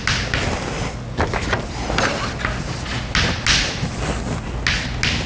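Chalk writing on a blackboard: a series of sharp taps as the chalk strikes the board, with short scratchy strokes in between, about a dozen in all.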